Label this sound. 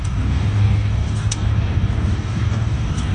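road traffic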